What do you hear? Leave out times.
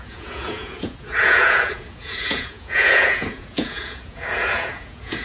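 A woman's breathing during standing banded glute kickbacks.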